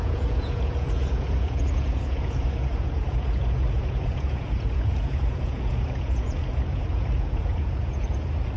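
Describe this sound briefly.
Steady low rumble of wind on the microphone, with an even hiss of water running through a partly iced-over stream.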